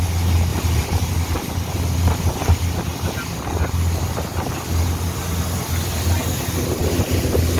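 Long-tail boat's engine running steadily under way, a low drone beneath wind buffeting the microphone and water rushing and splashing past the hull.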